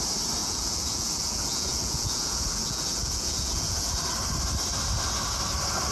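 Wind buffeting the microphone and a steady high insect chorus, with the faint rumble of an approaching E3 series Shinkansen train growing louder over the last few seconds.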